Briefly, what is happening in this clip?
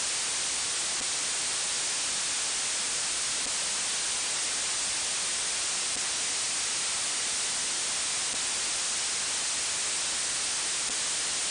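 Loud, steady static hiss like white noise, unchanging throughout, with nothing else audible: a broken or corrupted audio track rather than any sound of the scene.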